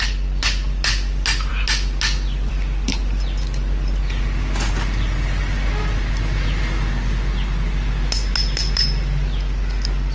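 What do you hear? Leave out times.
Sharp metal clinks and knocks from a disassembled motorcycle front fork leg being worked by hand.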